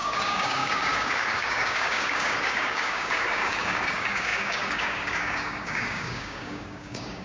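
Audience applauding, thinning out after about six seconds.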